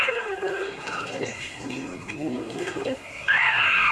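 Baby monkey and kitten crying: a string of high, wavering calls that slide down in pitch, with a louder burst of high cries about three and a half seconds in.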